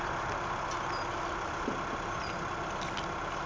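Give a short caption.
Steady low hum with scattered sharp clicks and taps, fitting a blackbird and great tits pecking and landing on a wooden seed tray.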